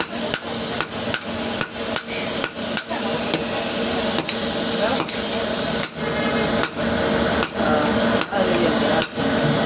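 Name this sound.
hammer on anvil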